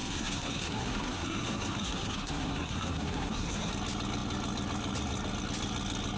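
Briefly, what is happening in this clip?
Turbocharged LSX V8 in a box Chevy idling steadily.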